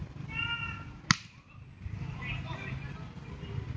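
Open-air ambience at a football pitch: wind rumbling on the microphone, a brief high call about half a second in, a single sharp click a little over a second in, and faint distant voices in the second half.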